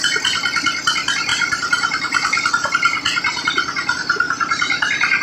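A dense chorus of insects: rapid, buzzy chirps repeating at a steady high pitch without a break.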